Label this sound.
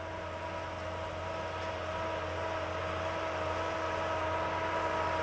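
tractor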